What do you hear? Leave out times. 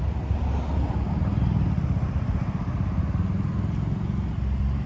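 Road traffic on a town street: vehicle engines running and passing close by.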